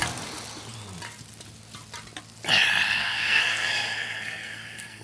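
A man urinating against a pickup truck: a splashing stream that starts suddenly about two and a half seconds in and tails off gradually.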